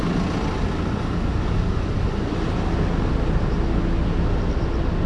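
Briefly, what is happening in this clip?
City street ambience: road traffic passing.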